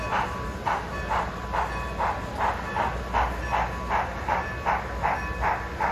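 HO scale model of Strasburg Rail Road steam locomotive No. 90 chuffing steadily through a sound decoder as it pulls its passenger train, about two and a half chuffs a second, with a faint steady tone underneath.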